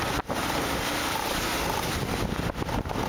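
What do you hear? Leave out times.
Wind buffeting the microphone on a moving motorcycle, a loud, rough rush with the bike's running noise underneath.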